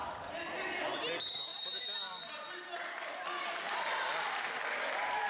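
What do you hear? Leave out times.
Basketball being played on a hardwood gym floor, with players' shoes squeaking and spectators' voices echoing in the hall.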